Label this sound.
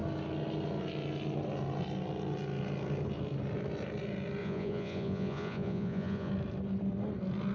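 outboard motor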